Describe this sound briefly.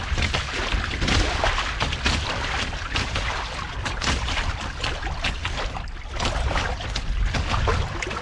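Water splashing and sloshing against the hulls of a small sailing catamaran under way, in irregular slaps, over a steady low wind rumble on the microphone.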